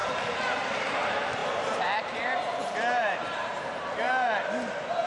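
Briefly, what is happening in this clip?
Wrestling shoes squeaking on the mat.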